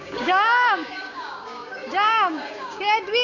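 Four dog-like yelping barks, each rising and then falling in pitch: one about half a second in, one past the middle, and two in quick succession near the end.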